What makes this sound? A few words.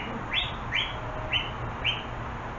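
bird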